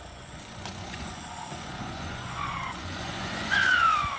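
Kubota L5018SP tractor's diesel engine working under load as its front loader pushes into brush and a stump. Near the end a loud squeal rises over the engine and falls steadily in pitch for about a second.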